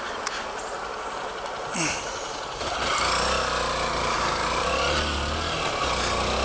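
Small motorcycle's engine heard from the rider's helmet camera, running quietly at first and then pulling hard from about three seconds in, with wind noise on the microphone. The engine sound dips briefly near six seconds before picking up again.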